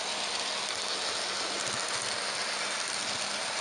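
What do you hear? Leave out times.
HO-scale Märklin model train running along the track.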